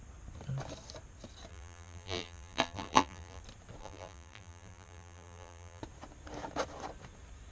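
A clear plastic ruler and sheets of paper being shifted on a desk: scraping and rustling, with two sharp clicks about two and a half seconds in as the ruler is set down. More rustling comes near the end.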